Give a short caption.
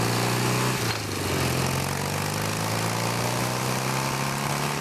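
1981 BMW R65's air-cooled flat-twin engine accelerating up through the gears.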